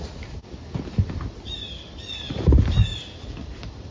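A person moving about in snow while handling a strap and load: a few soft footsteps and two dull thumps just under three seconds in, the loudest sounds. Three short, high, falling chirps of a bird sound over them.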